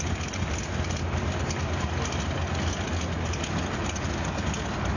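Modified multi-engine pulling tractor's supercharged engines running at a loud, steady level while hooked to the weight-transfer sled, with no revving.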